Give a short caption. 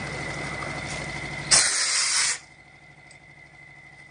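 Compressed-air mortar spray hopper gun in use.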